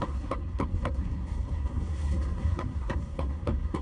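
Meat cleaver chopping roast pork belly on a chopping block. There are four sharp chops in the first second, a pause of about a second and a half, then a steady run of chops at about three a second. A low, steady rumble of street traffic runs underneath.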